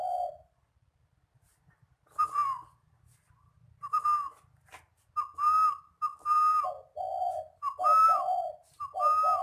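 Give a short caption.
Caged spotted dove cooing in a long run of short notes. Lower coos are mixed with higher notes that slur downward.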